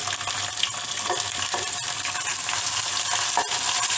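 Hot desi ghee sizzling in a kadhai as mashed boiled potato is tipped into it, a steady frying hiss with scattered small crackles.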